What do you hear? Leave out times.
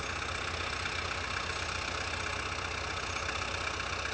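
Farm tractor diesel engines running steadily under working load as the tractors pull field implements, with a low hum that grows slightly louder over the stretch.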